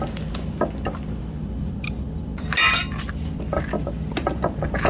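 Tableware on a table: scattered light clicks and taps of plates and utensils, with one sharp ringing clink a little before halfway.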